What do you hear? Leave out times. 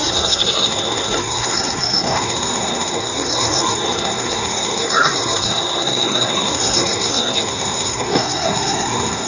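A chorus of insects calling: a steady high-pitched trill.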